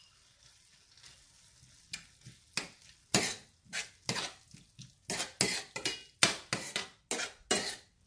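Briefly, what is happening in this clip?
Metal spoon scraping ground masala paste out of a bowl and knocking against the bowl and the stainless steel pan.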